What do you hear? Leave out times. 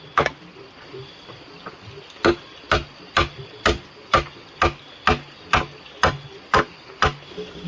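A hand tool chopping in a steady rhythm.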